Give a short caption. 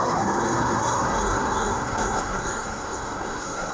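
Crickets trilling steadily in the background, with a couple of light metallic clinks from a steel lid being lifted and set down on a clay cooking pot.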